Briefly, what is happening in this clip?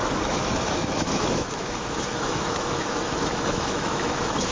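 Electric scooter being ridden.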